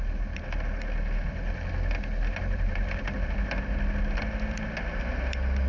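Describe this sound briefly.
Land Rover Discovery 300Tdi's 2.5-litre four-cylinder turbodiesel engine running as the truck wades through a deep muddy puddle, with water splashing and scattered sharp clicks and knocks.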